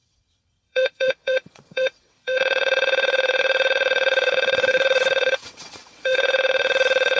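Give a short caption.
Fox RX+ carp bite alarm sounding a run. It gives four single beeps.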